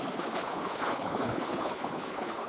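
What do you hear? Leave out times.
Small waves washing and lapping at the shoreline.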